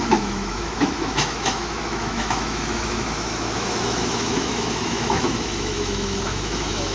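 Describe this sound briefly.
Caterpillar hydraulic excavator's diesel engine running steadily under digging work, its low note shifting a couple of times. Now and then a sharp knock comes as the steel bucket works through rocky soil.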